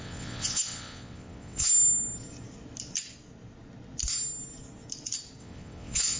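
Magnetic-detent folding knife being flipped open and shut over and over. Three times the blade snaps into place with a high metallic ting that rings for about half a second, and sharper clicks fall in between.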